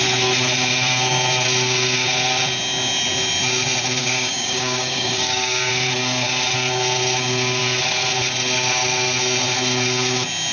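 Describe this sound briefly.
ACMER Ascarva 4S desktop CNC router engraving hardwood with a 30-degree V-bit: the 70 W spindle runs with a steady high whine and hiss.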